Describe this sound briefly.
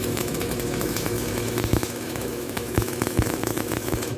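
Electric arc welding.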